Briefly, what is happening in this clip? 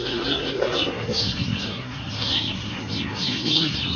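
Many small birds chirping continuously in a rapid, overlapping chatter.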